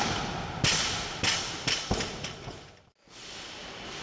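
Loaded barbell with rubber bumper plates dropped on a weightlifting platform after a snatch: a loud crash, then the bar bounces about five more times, each bounce coming sooner and fading. About three seconds in the sound cuts out abruptly.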